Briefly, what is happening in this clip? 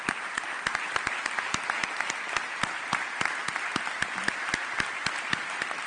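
Large audience applauding steadily: many hands clapping at once, with sharp individual claps standing out.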